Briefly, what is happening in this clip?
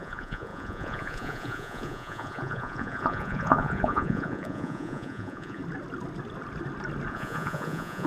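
Scuba regulator breathing heard underwater.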